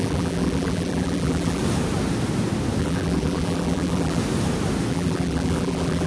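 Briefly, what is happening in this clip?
Whitewater of a fast, high-running river rushing over rocks and rapids: a dense, steady rushing of water, heaviest in the low range, with no let-up.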